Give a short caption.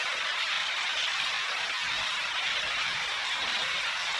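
Heavy tropical rain pouring onto wet brick paving, a dense, steady hiss.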